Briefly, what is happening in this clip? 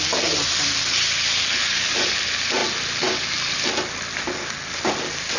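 Plantain curry of sliced plantain, onions and peppers sizzling in a metal pan while a slotted steel spatula stirs it, scraping and clicking against the pan.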